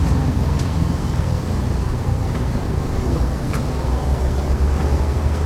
Berlin Wall of Sound, rudow alt-glienicke above highway tunnel artificial nature reserve 080909